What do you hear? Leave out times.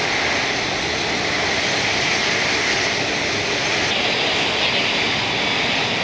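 Boeing 747-300's four turbofan engines at taxi power, a steady jet rush and whine as the jumbo taxis past.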